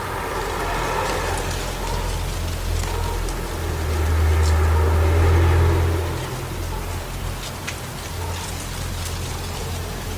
Soundscapes > Nature
Winter 21Dec2025 DeadLeaves
The rustle of dead leaves (Japanese knotweed) recorded on the 21st december 2025 1pm, with a mild wind. A neighbour dog, some car and planes, winter birds. 2 x EM272 Micbooster microphones & Tascam FR-AV2
bourgogne, cold, dead-leaves, field-recording, rustle, weather, wind, winter